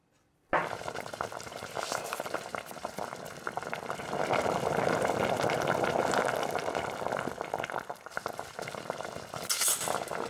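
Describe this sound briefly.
Silicone-coated whisk beating egg, yolk and grated cheese in a glass bowl.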